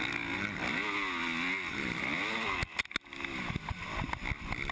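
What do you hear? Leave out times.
Motocross dirt bike engine revving hard under race riding, its pitch climbing and falling again and again with throttle and gear changes, over a steady rush of wind on the microphone.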